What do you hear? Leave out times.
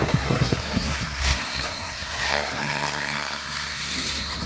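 Compass Chronos radio-controlled helicopter flying 3D aerobatics, its motor and rotor whine rising and falling in pitch again and again as it swoops and passes.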